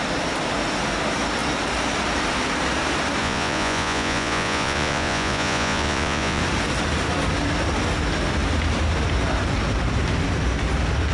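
Steady hiss and low rumble of a metro station's underground passageway. The rumble grows louder in the second half, and a few faint ticks come near the end.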